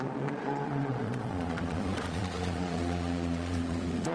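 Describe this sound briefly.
Drift cars sliding in tandem, engines revving up and down continuously as the throttle is worked, with tyres skidding and squealing.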